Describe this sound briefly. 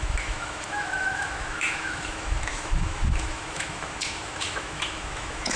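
Scattered small clicks and smacks of children chewing and eating boiled chicken off the bone with their hands.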